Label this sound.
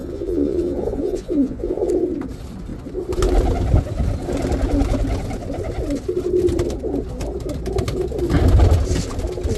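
pigeon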